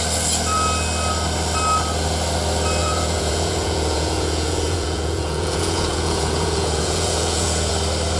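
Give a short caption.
Bobcat T750 compact track loader's diesel engine running steadily as the machine works.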